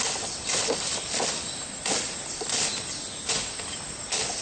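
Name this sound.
knocks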